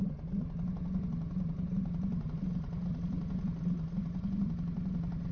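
Small outboard motor running steadily at low trolling speed, pushing an inflatable boat.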